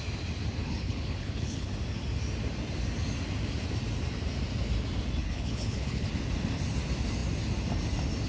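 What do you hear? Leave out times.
Double-stack intermodal freight train rolling past: a steady rumble and rattle of container cars on the rails, with brief high wheel squeals here and there.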